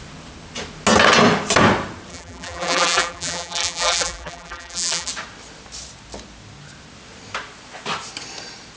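Handling noises on a workbench: a sheet of brass and paper being slid and set down, heard as a string of rubs and knocks. The loudest comes about a second in, and smaller ones follow.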